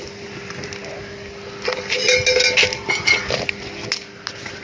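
Steel pouring vessel clinking and knocking as the milk pouring ends: a quick cluster of metallic clinks about two seconds in, then two sharp clicks, over a faint steady hum.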